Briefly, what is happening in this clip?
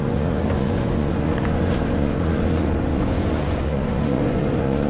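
Small outboard motor pushing a solo skiff, running steadily, with water rushing and splashing along the hull.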